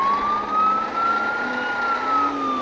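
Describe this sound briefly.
Fire engine siren wailing.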